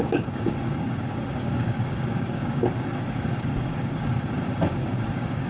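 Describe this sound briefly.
Steady low hum of a running kitchen appliance, with a few light clicks and knocks of utensils.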